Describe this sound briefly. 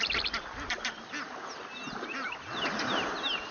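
Two African elephants splashing and wrestling in a waterhole.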